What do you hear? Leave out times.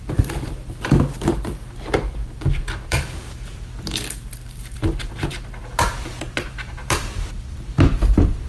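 Plastic shrink-wrap film on a cardboard box being slit with a utility knife and peeled off, crinkling and tearing, with scattered taps and scrapes of the box being handled.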